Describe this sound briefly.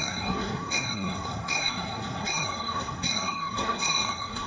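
LEGO train running past on plastic track.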